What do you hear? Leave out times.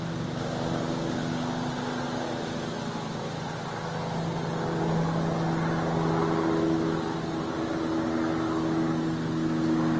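A distant aircraft passing overhead.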